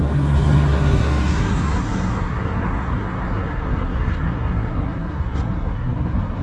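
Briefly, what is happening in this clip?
Street traffic.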